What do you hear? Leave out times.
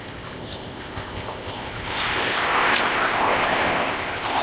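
Small waves lapping onto a sandy shore of calm, sheltered water.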